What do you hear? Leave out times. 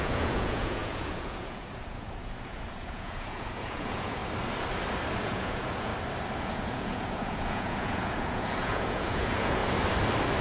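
Sea surf breaking and washing on a beach.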